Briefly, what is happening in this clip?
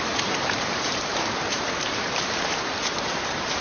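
Steady hiss of shallow surf washing over sand, with many small crackles of water.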